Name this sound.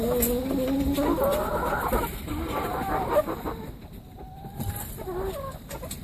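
chicken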